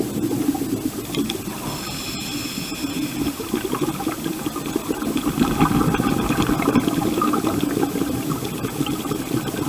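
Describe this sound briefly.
Boat under way.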